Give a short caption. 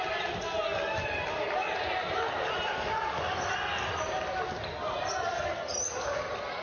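Basketball game sounds in a large gymnasium: the ball bouncing on the wooden court, with players and the bench shouting almost throughout.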